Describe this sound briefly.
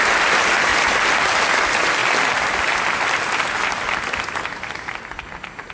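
Large audience applauding.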